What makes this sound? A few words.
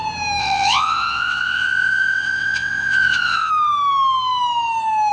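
siren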